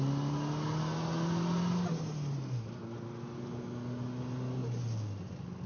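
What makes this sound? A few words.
car engine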